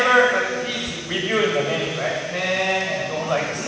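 A man's voice talking; the words are not made out.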